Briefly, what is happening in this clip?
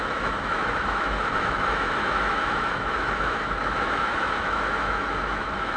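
Motorcycle cruising at highway speed: a steady rush of wind over the microphone mixed with engine and road noise, unchanging throughout.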